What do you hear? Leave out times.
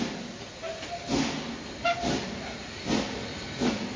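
Narrow-gauge steam locomotive working hard.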